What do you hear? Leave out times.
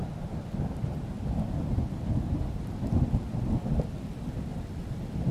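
Rolling thunder over faint steady rain.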